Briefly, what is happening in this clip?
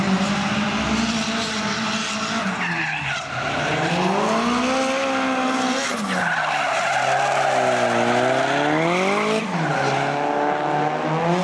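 Ford Escort Mk2 drift car's engine revving up and down again and again as it slides, with its tyres squealing.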